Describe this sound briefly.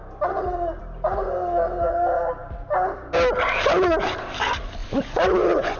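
Bluetick coonhound baying at the tree: a few long, drawn-out bawls.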